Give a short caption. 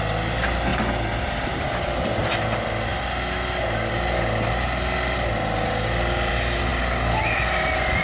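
Mini excavator's diesel engine running steadily.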